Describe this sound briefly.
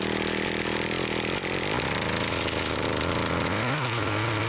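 Small engine of a radio-controlled car running steadily with a chainsaw-like buzz.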